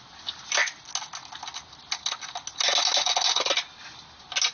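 Metal parts clicking and rattling as they are handled on a hydraulic shop press: a piston and connecting rod being centered over a pin-pushing ring, and the bottle jack's pump handle being fitted. Scattered clicks, with a denser run of rattles about three seconds in that lasts about a second.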